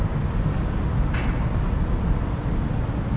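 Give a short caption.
City street traffic: a steady low rumble of motor vehicles running and passing.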